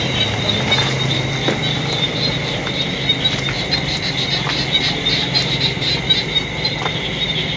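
Crickets trilling steadily in a night-time insect chorus, with a few faint clicks.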